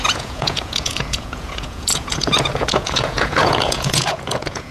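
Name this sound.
Lego bricks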